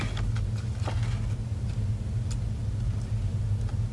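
A few faint ticks and light rustles of cardstock being handled and adjusted by hand, over a steady low hum.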